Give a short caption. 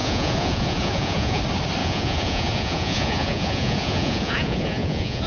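Surf breaking on a beach with wind buffeting the microphone.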